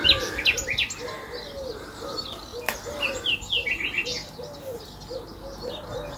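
Birds chirping, with a short arching call repeated about twice a second and scattered higher chirps. One sharp knock about halfway through.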